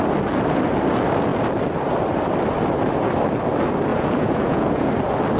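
Steady wind rush over the microphone of a camera riding on a moving TGB Blade 550 quad bike, with the quad's engine running underneath.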